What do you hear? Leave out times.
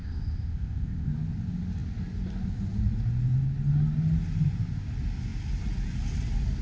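Road traffic moving through an intersection: a steady low rumble of cars.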